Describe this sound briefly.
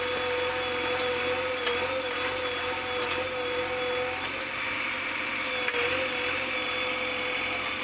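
JCB 3DX backhoe loader's diesel engine running steadily with a constant whine while it scoops and dumps soil into a tractor trolley.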